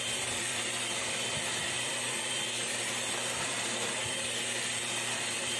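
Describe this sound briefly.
Electric hand mixer running steadily, its beaters whirring through a thin custard mixture of eggs and milk in a stainless steel pot.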